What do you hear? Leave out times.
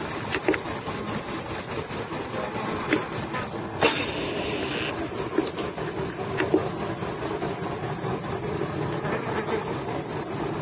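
Wild insects, such as crickets, singing in a steady high-pitched chorus made of rapid pulses.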